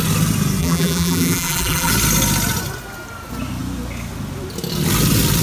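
American alligators bellowing: deep, rumbling calls that drop off about three seconds in, return more quietly, and swell loud again near the end. Bellowing is the alligator's territorial and courtship call.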